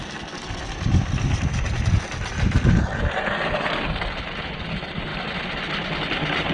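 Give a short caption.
Electric motor and propeller of a small foam RC warbird running steadily as the model taxis off down the road.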